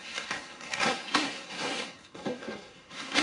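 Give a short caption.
Clear plastic bag wrapped around a tube power amplifier crinkling and rustling as it is handled and pulled, in a string of irregular bursts.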